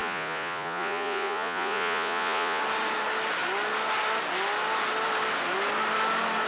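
Turbocharged Yamaha Nytro snowmobile's four-stroke triple engine under load on a steep snow climb, its pitch rising and dipping again and again, sometimes held high for a second or more, over a steady hiss.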